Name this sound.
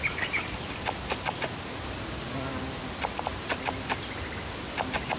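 clicks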